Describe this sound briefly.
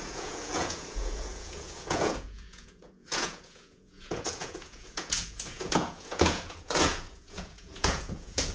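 Cardboard packaging being handled as a solar panel is unboxed and slid out of its large box. Irregular scraping and rustling, with frequent sharp knocks and a few dull thuds.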